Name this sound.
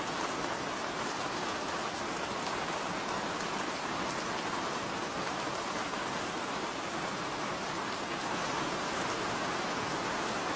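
rain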